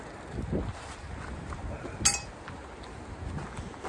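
Wind buffeting the microphone, with one sharp metallic clank about two seconds in as a bicycle frame just hauled out of the water is handled and set down.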